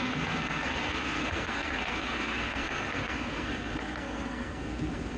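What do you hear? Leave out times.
OO gauge model train running along its track: a steady rumble of wheels and motor with scattered clicks as the wheels cross the rail joints. It fades steadily as the train moves away.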